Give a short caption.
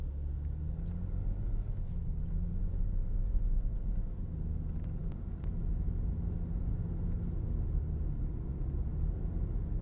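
A Lexus IS250's 2.5-litre V6 and road noise heard from inside the cabin while accelerating lightly in Drive.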